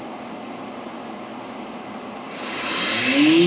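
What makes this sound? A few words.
router spindle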